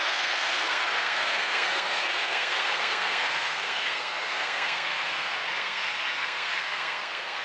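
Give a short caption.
Bombardier Global 6500 business jet's twin turbofan engines on the landing roll, ground spoilers up.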